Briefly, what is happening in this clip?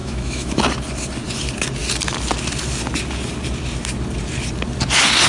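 Fingers crumbling and snapping apart dry pressed slabs of scouring-cleanser powder and gym chalk: an irregular run of soft crunches and crackles, with a few louder crumbles now and then.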